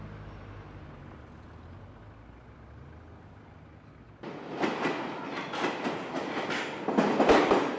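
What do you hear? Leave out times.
London Underground train running: a dense, rapid clatter of wheels over the rails.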